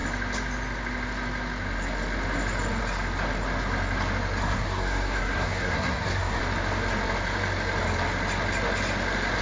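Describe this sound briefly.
Heavy-equipment diesel engine running steadily, with a low, even hum.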